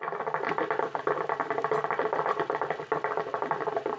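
Hookah water bubbling as smoke is drawn through the hose: a rapid, irregular gurgling patter that keeps going without a break.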